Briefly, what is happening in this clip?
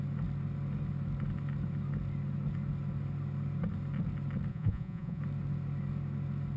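Boat's outboard motor running steadily at cruising speed, a constant low drone, with wind rushing over the microphone and water hissing past the hull.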